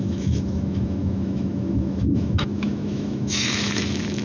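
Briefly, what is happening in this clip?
Beef slices coated in glutinous rice flour and dipped in egg (yukjeon) frying in oil on a hot grill pan. The sizzle comes and goes as pieces are laid in, with a few light taps and clicks.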